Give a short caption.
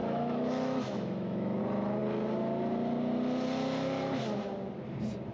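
Straight-piped BMW E92 M3's V8, running without mufflers or resonators, accelerating hard, heard from inside the cabin.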